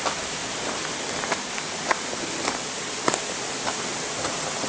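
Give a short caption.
Steady rushing of a mountain stream, with scattered light crunches of footsteps on the stony path.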